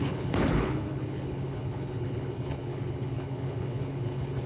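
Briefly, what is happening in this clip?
Scattered sharp knocks and clanks of metal being handled or struck while the backhoe bucket is fabricated, over a steady low hum.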